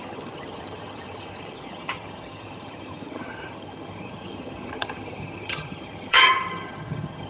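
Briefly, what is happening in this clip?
Hydraulic shop press being worked to push a seized piston down the bore of a Studebaker Commander inline-six block.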